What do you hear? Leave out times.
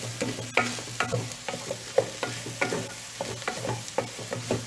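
Wooden spoon stirring chopped vegetables and chicken in a metal pot, with irregular scrapes and knocks against the pot, over the sizzle of the mixture sautéing.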